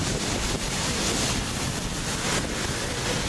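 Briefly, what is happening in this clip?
Surf breaking and washing over a rocky shore, mixed with steady wind buffeting the microphone.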